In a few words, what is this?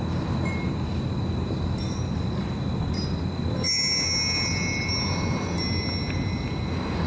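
chime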